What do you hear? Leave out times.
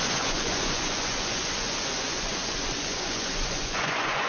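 Waterfall on a small river.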